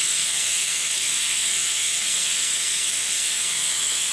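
Stovetop pressure cooker whistling: the weighted valve on the lid lifts and vents steam in a loud, steady high hiss. It is one of the whistles that show the cooker is at full pressure and the millet and toor dal inside are cooking.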